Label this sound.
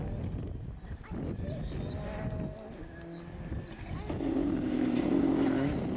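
rally car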